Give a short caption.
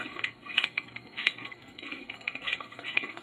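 Thin brass lamp base and fittings clinking and scraping in the hands as they are twisted to work a nut loose, a near-continuous run of small metallic clicks and rattles.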